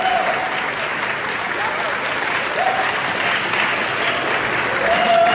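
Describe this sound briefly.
Audience applauding steadily for an award, with a few short voices calling out from the crowd.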